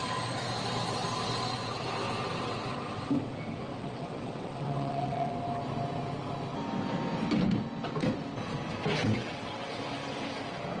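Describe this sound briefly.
Wire EDM machine running with a steady hum and hiss, its tone shifting abruptly several times.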